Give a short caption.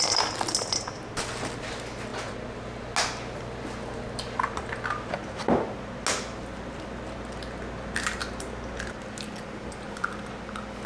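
Kitchen prep on stainless steel bowls. A spoon taps quickly about a dozen times, a knock and a loud clattering rush follow.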